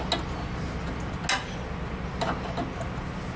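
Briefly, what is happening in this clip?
Scattered sharp metallic clicks and clinks of hand tools and fittings on the air-suspension valves and lines of a bare car subframe.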